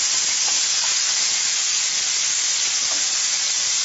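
Scallops and fish pieces sizzling steadily as they sauté in a stainless steel pan, with a few faint clicks.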